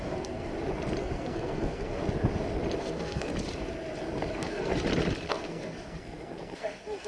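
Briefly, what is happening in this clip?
Mountain bike riding a dry dirt and rock trail, heard from a camera on the handlebars: wind buffeting the microphone, tyres rolling over dirt and rocks, and the bike rattling and knocking over bumps.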